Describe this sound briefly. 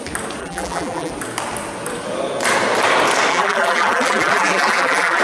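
Table tennis rally.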